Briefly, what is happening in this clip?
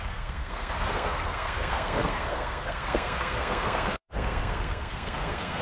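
Small sea waves washing onto a beach, with wind on the microphone.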